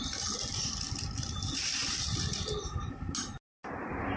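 Clear plastic bag of ice rustling and crinkling as salt is added to it, with small clicks and a brief hiss about one and a half seconds in. After a short break in the sound near the end, the bag crinkles again as it is gathered to be tied.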